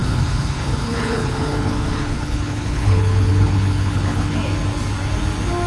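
Electric hair clipper buzzing steadily as it cuts hair at the nape, blending a skin fade. The hum gets louder about three seconds in.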